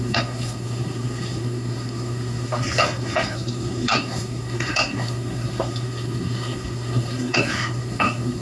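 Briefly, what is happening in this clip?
Wooden spoon stirring diced eggplant and zucchini in a nonstick skillet.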